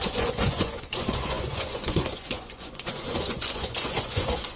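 Flexible aluminium ducting and aluminium tape crinkling and crackling as hands press and smooth the tape around a pipe joint, a run of irregular light crackles.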